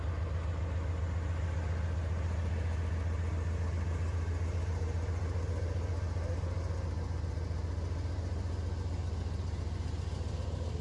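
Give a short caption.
Norfolk Southern freight train running past.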